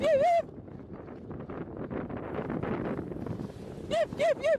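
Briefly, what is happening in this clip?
Wooden dog sled running over snow-covered sea ice.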